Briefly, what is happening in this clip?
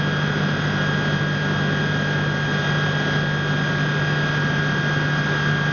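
BushCaddy R-80 ultralight floatplane's Rotax 912 flat-four engine and propeller running steadily in flight, heard from inside the cockpit: a low steady drone with a steady high tone above it.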